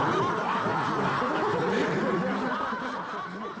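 Sitcom laugh track: a crowd of many voices laughing together. It starts abruptly, holds, then fades away toward the end.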